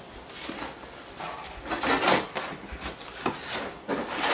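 Rummaging in a cardboard shipping box: rustling of the box and its packing as parts are pulled out. There is a light knock at the start and a click about three and a half seconds in.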